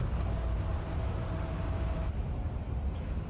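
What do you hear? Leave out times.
Bus engine and road noise heard from inside the cabin.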